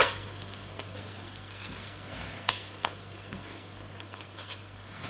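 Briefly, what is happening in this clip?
A small card-stock gift card and its satin ribbon being handled: faint paper rustles and light taps.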